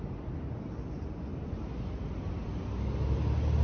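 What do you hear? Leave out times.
Downtown street traffic: a steady hum of passing vehicles.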